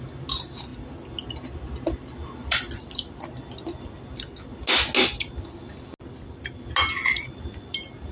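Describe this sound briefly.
Close-up eating of soft silken tofu: wet chewing and mouth sounds in short bursts.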